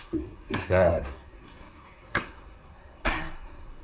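A man's voice briefly, with a single sharp click a little past halfway and a short burst of noise near the end.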